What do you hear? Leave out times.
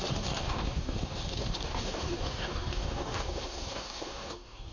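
Mountain bike riding fast down a dirt forest trail: tyres on dirt under a constant low rumble, with frequent rattles and knocks from the bike over bumps.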